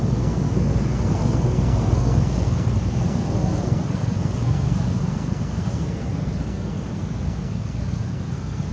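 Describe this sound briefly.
Steady outdoor rumble and hiss with no distinct events, of the kind made by wind on a microphone or distant traffic.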